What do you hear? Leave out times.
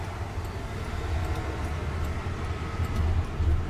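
Traffic noise heard from inside the cabin of an electric car waiting at a red light: a steady low rumble with passing vehicles.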